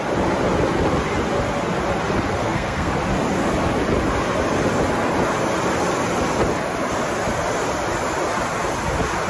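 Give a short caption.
Old belt-driven machinery running.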